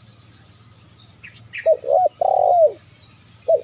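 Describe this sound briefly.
Spotted dove cooing.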